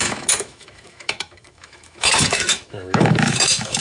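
Aluminum tubing and bar-stock offcuts clanking and scraping against each other as they are pulled apart and set down: a few light clinks at first, then a louder run of clanks from about two seconds in.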